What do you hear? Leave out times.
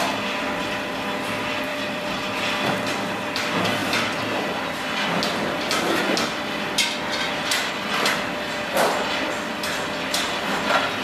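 Metal-workshop noise: irregular metallic clanks and knocks over a steady machine hum, with water sloshing.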